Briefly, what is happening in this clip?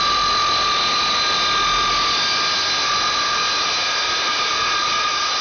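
Pratt & Whitney J57 turbojet engines of a KC-135A Stratotanker running on the ground during a maintenance engine run: a steady jet roar with a high whine held at a constant pitch.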